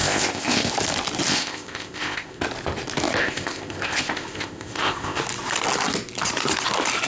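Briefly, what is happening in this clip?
Wrapping on trading-card hobby boxes being torn off and foil card packs pulled out and handled: crinkling and tearing in irregular bursts.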